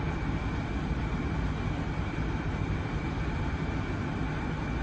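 Lennox ultra-low-NOx gas furnace running steadily with its burners firing: a constant low-pitched running noise with a faint steady high tone above it.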